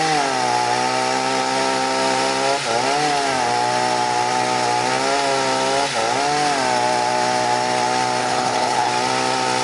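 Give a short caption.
Stihl MS 250 two-stroke chainsaw running at high revs while cutting through a fallen tree trunk. Its pitch dips and recovers over and over as the chain bites into the wood.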